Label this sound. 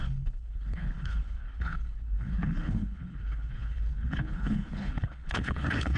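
skiing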